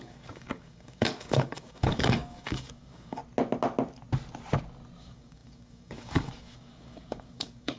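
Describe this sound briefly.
Cardboard parcels being handled and opened by hand: packing tape and cardboard tearing, packing material crinkling, and a scatter of sharp knocks as boxes and items are put down.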